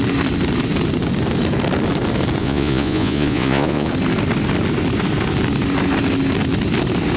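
Motorcycle riding at road speed: a steady rush of wind noise over the drone of a Triumph Tiger 1200 Rally Pro's three-cylinder engine, whose note drifts a little in pitch.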